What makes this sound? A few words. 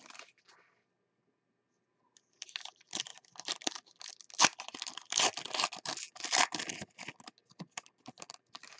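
card pack wrapper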